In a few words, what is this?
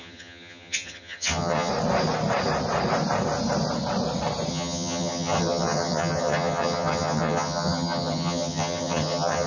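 butane torch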